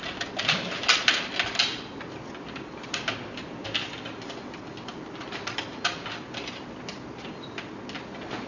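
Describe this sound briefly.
Plastic ships being pressed into the peg holes of a Battleship game's ocean grid.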